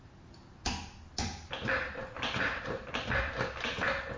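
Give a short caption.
Ratchet of a click-type torque wrench ticking as it tightens the pad retaining pin on a motorcycle's front brake caliper.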